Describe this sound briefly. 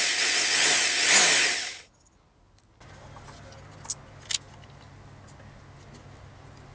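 Small electric drill with a fine bit whining as it bores through thin wood.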